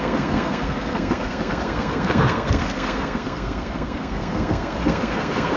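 Small sea waves washing and lapping at the shore, a steady wash of water that swells a little about two and a half seconds in.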